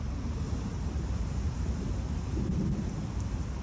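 Distant thunder: a low rumble that swells briefly a little past the middle, over a steady low background rumble.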